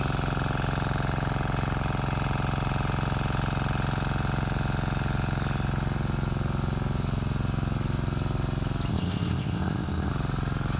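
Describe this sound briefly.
A small engine running steadily at an even speed.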